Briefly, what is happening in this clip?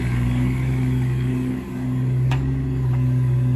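Kubota KX016-4 mini excavator's small three-cylinder diesel running steadily under hydraulic load while the machine slews and works its boom and arm.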